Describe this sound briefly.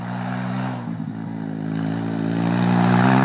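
Welsh Pit Bike 125 pit bike with a single-cylinder four-stroke engine approaching from a distance, its revs climbing and dropping back with each gear change as it grows steadily louder.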